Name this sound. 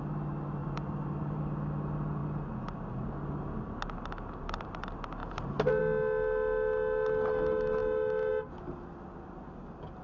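car horn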